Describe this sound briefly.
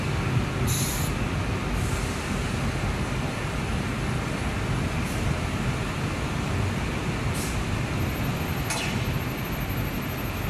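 Steady low machinery noise of a glass cutting line.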